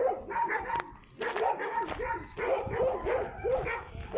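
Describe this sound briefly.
Several dogs barking, short barks coming quickly one after another, some of them overlapping.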